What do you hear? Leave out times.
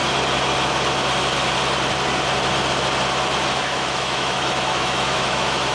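A steady mechanical hum, like machinery running.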